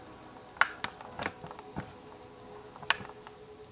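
Gravel pebbles clicking and knocking against each other as a young boa constrictor crawls over them: a handful of sharp, irregular clicks over a faint steady hum.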